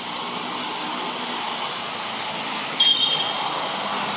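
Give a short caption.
Steady forest background hiss with a few faint clicks and rustles.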